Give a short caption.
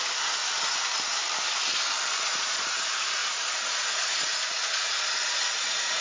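Screw packaging machine running: a steady noise from its vibratory feeders and feed chutes, with a few faint clicks.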